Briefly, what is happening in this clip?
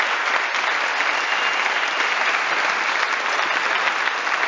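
Large audience giving a standing ovation.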